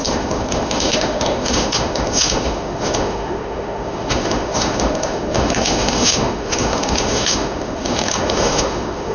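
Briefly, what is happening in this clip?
Adhesive tape being pulled off and wrapped tightly around a bundle of rose stems, giving irregular sharp crackles and short rustles.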